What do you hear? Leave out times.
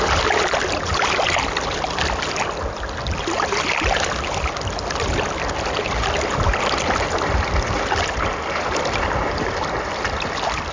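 A steady rushing background noise dotted with scattered clicks and taps.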